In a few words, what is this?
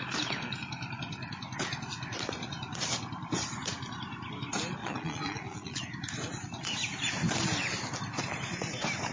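hoe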